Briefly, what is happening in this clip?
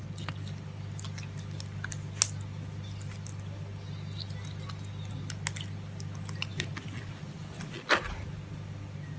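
Clear slime being squeezed and kneaded by hand, giving irregular wet clicks, squelches and pops. A steady low hum runs underneath.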